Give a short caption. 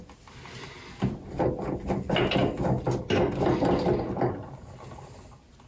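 Small clicks, scrapes and clinks of a metal tap spindle being unscrewed by hand from a basin tap and handled.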